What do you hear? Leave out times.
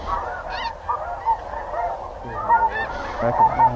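Flock of snow geese calling as it circles overhead: a constant chorus of many short, high, overlapping honks.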